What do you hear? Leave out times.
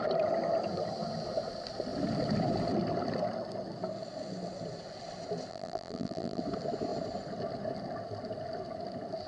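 Muffled underwater sound heard through a camera housing.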